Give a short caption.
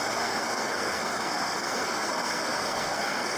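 Small waterfall and rapids of a mountain stream rushing steadily.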